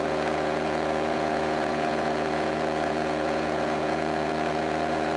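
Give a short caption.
Kolb Kolbra ultralight aircraft's engine running steadily in flight, heard from inside the open cockpit.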